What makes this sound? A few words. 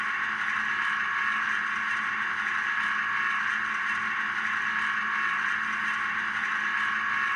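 drone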